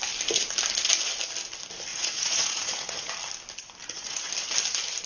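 Plastic packaging crinkling and rustling as hands rummage through small zip bags of diamond painting drills, with scattered sharper crackles.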